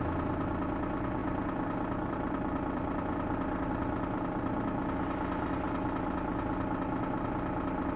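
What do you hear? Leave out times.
Diesel engine of a Mercedes-Benz O530G Citaro articulated city bus running steadily at an even speed, with no revving.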